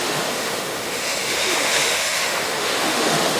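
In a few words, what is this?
waves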